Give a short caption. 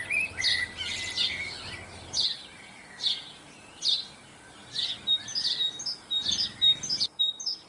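Small garden songbirds twittering and chirping, a busy run of short high notes and trilled phrases.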